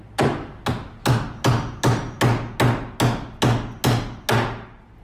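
Claw hammer striking a clothing anti-theft security tag laid on a wooden workbench: eleven sharp blows in a steady run of about two and a half a second, then stopping. The blows are meant to break the tag open so it comes off the T-shirt.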